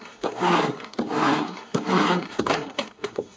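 Autolizer 360° spinning mop's plastic spin mechanism being pumped by pushing down on the pole, spinning the dry mop head: about four whirring pulses roughly two-thirds of a second apart, then a few clicks near the end.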